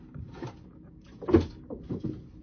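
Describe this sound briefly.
A few sharp knocks and clicks.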